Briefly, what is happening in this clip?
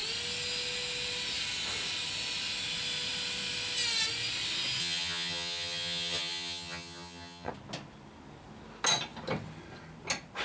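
Small handheld rotary tool with a hard cutting disc, running at high speed as a steady whine while it cuts a fine line into horn.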